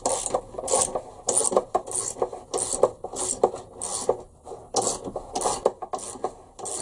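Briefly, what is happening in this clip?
Ratchet spanner clicking in quick repeated strokes with a rasping scrape, undoing the bolts that hold the rear panel of a Truma Combi boiler's casing.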